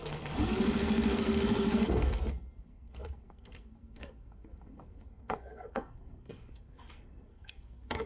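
Juki DDL-8700H heavy-duty industrial single-needle lockstitch machine sewing through thick fleece, running at a steady speed. It slows and picks up again just as it starts, and about two seconds in it stops with a knock. After that come faint handling clicks, and a short cluster of clicks near the end.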